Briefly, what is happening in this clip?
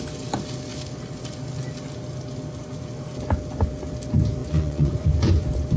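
Kitchen knife slicing through a chikuwa fish cake onto a wooden cutting board.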